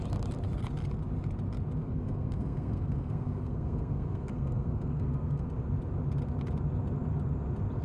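Steady low engine and road noise heard from inside a moving car's cabin, with scattered light clicks.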